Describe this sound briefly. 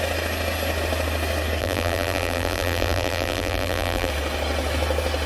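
Bulldozer's diesel engine running steadily with a low drone.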